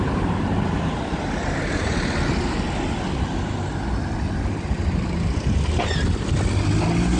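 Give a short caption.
Cars passing along a city street, several swells of engine and tyre noise one after another.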